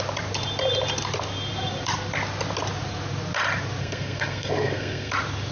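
Typing on a computer keyboard: quiet, irregular keystrokes, with two louder key clicks, one about three and a half seconds in and one near the end, over a faint steady low hum.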